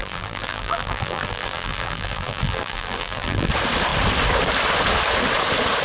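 A Rocky Mountain Horse and dogs splashing through a shallow pond, the splashing growing louder as they wade further in. Wind rumbles on the microphone underneath.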